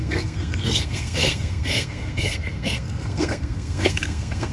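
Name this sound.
dog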